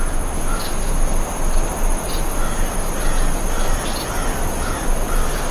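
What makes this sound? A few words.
bird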